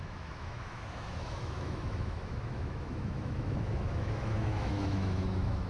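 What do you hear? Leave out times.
Wind buffeting the microphone, a steady loud low rumble.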